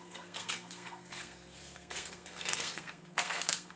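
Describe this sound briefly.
Shrimp sizzling in a wok over turned-up heat, with scattered crackles and pops as the water from the shrimp cooks off.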